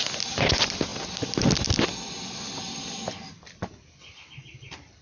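Phone being handled, with rustling and knocks against clothing over a steady hiss that stops about three seconds in. Faint bird chirps follow.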